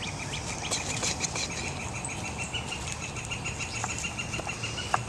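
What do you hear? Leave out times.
Outdoor birdsong: short downward-sliding chirps.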